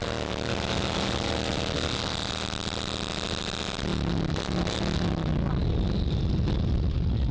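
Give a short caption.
Motorcycle engines revving and running.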